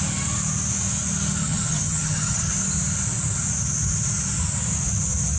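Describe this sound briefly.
Steady high-pitched insect chorus, swelling and fading slightly in slow waves, over a low rumble.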